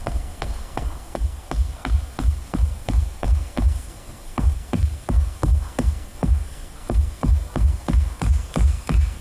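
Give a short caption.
A wooden baton knocking a tent peg into forest ground to stake down a canvas shelter.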